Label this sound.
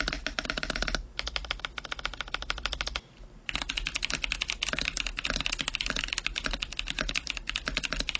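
mechanical keyboard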